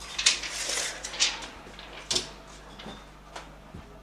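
A few scattered short clicks and scrapes from a steel tape measure being run up a wall and handled, over a low steady hum.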